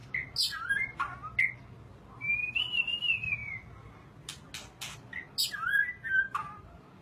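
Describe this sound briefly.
Caged white-rumped shama (murai batu) singing.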